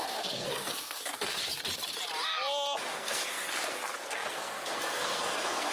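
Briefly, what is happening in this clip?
Skateboard wheels rolling over a concrete sidewalk.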